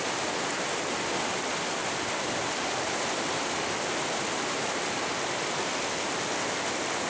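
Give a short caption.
Whitewater rapids in an artificial slalom channel, rushing loudly and steadily.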